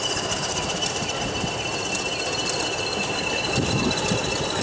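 Class 20 diesel locomotive drawing a train slowly into a station, a steady high-pitched squeal from the wheels over the low rumble of the engine, with a few heavier low thumps about four seconds in.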